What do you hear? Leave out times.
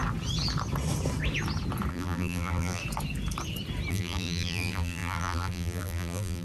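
Several small birds chirping and singing in short, quick up-and-down notes, over a steady low rumble.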